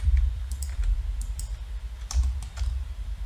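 Computer keyboard keys and mouse clicking in short, irregular taps, about a dozen, over a low steady hum.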